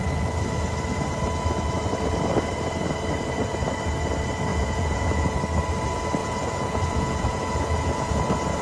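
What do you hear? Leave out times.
Helicopter cabin noise in flight: a steady drone of engine and rotor, with high whining tones held throughout.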